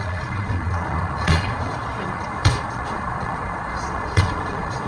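Volleyball struck by hand three times in a beach volleyball rally: a sharp serve hit about one and a half seconds in, the loudest, then two lighter contacts as the ball is received and played on the far side.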